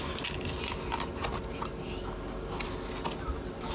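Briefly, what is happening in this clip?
Small corrugated cardboard mailer box being folded by hand: scattered light taps, creaks and scrapes as the flaps are bent and tucked into place.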